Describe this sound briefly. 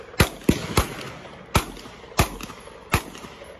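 Gunfire from an AR-style rifle.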